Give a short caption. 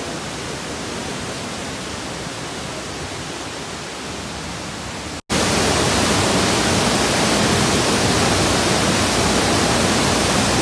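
Steady rushing of a large waterfall.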